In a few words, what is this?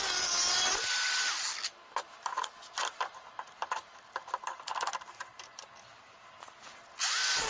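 angle grinder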